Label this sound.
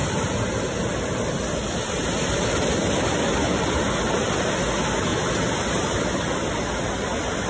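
ocean waves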